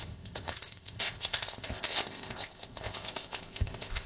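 Foil booster pack wrapper for Magic: The Gathering cards being torn open and crinkled, a run of faint, irregular crackles.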